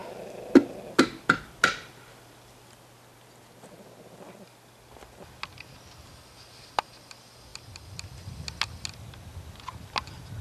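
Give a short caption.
Chrome dog dish hubcap being pressed and knocked by hand onto a steel wheel rim: irregular sharp metallic knocks.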